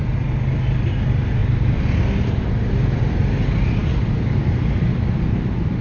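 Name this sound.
traffic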